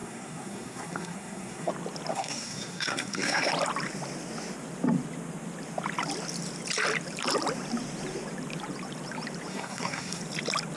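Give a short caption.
Canoe paddle strokes in calm water.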